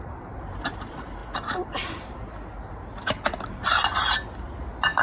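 Metal camping cook pot and its lid clinking and scraping as the pot is lifted off the campfire grill and handled. There is a burst of rattling about four seconds in and a sharp clank of metal near the end.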